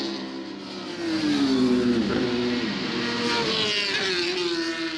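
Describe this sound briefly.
Superbike engines at high revs passing one after another, three or four in turn. Each engine note falls in pitch as the bike goes by.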